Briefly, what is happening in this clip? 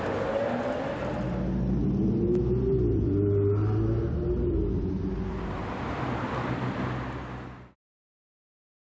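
Luxury cars driving off in city traffic: engines running and pulling away, with road noise.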